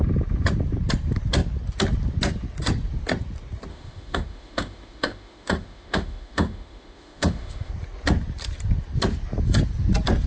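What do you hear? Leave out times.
Steel-bladed hand adze chopping into the cedar hull of a dugout canoe.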